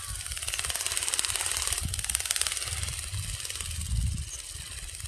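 Wind buffeting the microphone in irregular low rumbling gusts over a faint steady high hiss.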